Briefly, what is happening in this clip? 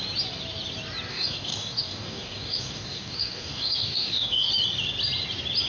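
A dense chorus of small birds chirping and twittering, many quick high chirps overlapping without pause, over a faint steady background hiss.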